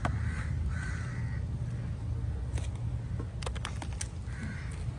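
Crows cawing, two hoarse caws early on and two more near the end, over a steady low rumble, with a few sharp clicks in between.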